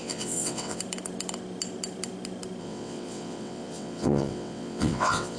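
Hands working a glass jar of maraschino cherries: a quick run of light clicks and taps on the jar, then the lid twisted off with a loud thump about two-thirds of the way in and a couple more knocks near the end.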